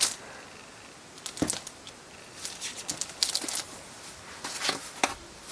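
Scattered soft rustles and light taps as a skein of handspun yarn is handled and set down among other skeins on a table.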